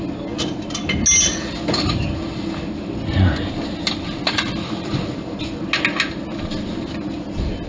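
Metal hand tools clinking: a socket and extension being handled and a ratchet fitted onto an oil drain plug. A few sharp clicks, the loudest about a second in and a cluster around six seconds.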